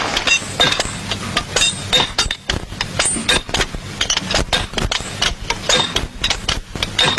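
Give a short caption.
Hand tools striking rock: many quick, irregular metallic clinks and knocks from stone being quarried by hand, over a steady low hum.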